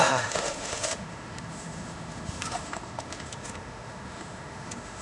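Crinkly rustling as a hand digs into a box of Frosted Flakes cereal, loudest in the first second, followed by a few faint clicks and crackles.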